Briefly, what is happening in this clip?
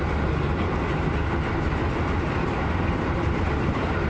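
Keisei 3050-series electric train running at about 105–112 km/h, heard from inside the passenger car: a loud, steady rumble and roar of wheels on rail.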